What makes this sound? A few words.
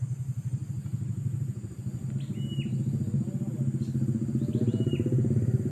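dove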